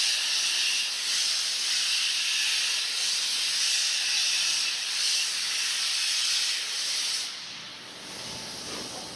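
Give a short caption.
LNER A1 Pacific steam locomotive Tornado moving off, its cylinder drain cocks blowing steam with a loud, steady hiss.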